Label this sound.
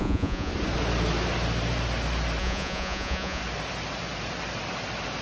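rain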